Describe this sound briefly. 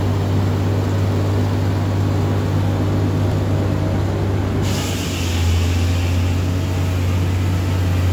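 Engine-driven circular sawmill running steadily.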